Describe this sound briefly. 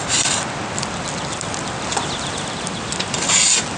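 Metal spatula scraping across a flat steel griddle plate, in short, sharp strokes at irregular intervals.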